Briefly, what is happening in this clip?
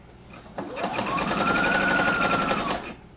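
Electric home sewing machine stitching.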